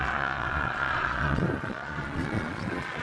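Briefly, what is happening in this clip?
Jet turbine engine of a giant-scale radio-controlled F-15 Eagle model running in flight.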